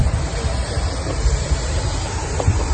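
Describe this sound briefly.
Rebuilt Bulleid West Country class steam locomotive 34028 Eddystone standing in steam, with a steady hiss of escaping steam throughout. Wind buffets the microphone.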